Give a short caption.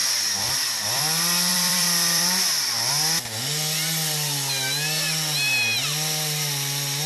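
Two-stroke chainsaw cutting into a wooden stump.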